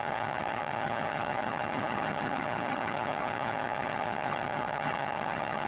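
Heavy diesel semi truck engine idling steadily.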